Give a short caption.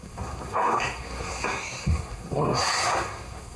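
Short, quiet vocal sounds and breaths from people at a table, one of them breathy.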